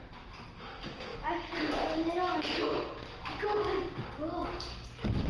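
Wordless playful vocal sounds rising and falling in pitch, starting about one and a half seconds in. A sharp tap comes about two and a half seconds in.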